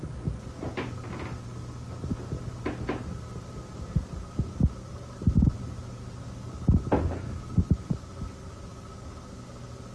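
Steady low hum with a faint high whine under it, broken by irregular low thumps and soft knocks from a handheld camera being moved and handled. The knocks come in a cluster of heavier thuds around the middle.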